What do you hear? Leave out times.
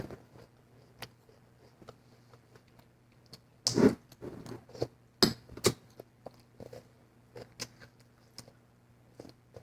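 Mostly quiet room with scattered faint rustles, clicks and scrapes from writing on paper and handling it.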